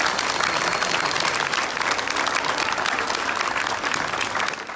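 Crowd applauding, a dense steady clapping that fades out near the end.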